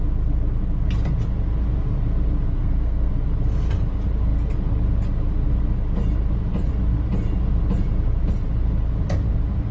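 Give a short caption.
P865 light rail car #144 running slowly along old track, heard from inside its cab.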